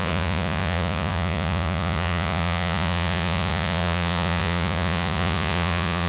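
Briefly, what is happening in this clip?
Rice combine harvester's diesel engine running steadily: a loud, even drone with a deep hum.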